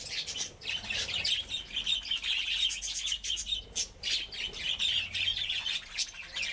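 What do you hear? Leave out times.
A flock of budgerigars chattering and chirping without a break, a busy mix of warbles and squawks, with the odd flutter of wings as a bird takes off.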